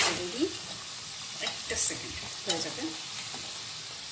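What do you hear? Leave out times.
A metal spoon stirring and tossing sauce-coated fried chicken wings and onions in a hot pan, scraping and clicking against the pan several times, over a low steady sizzle.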